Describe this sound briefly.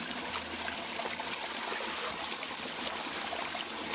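A loud rushing, crackling noise.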